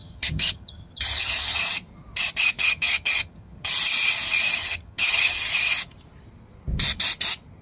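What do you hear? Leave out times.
Aerosol mass airflow sensor cleaner spraying onto a sensor to wash off dust and build-up. It comes in a string of hissing bursts.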